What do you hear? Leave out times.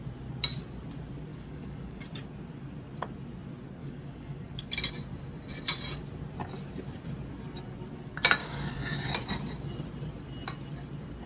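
Stainless-steel kitchen tongs clinking against a ceramic plate while turning rice cakes in grated coconut: a few separate sharp clinks.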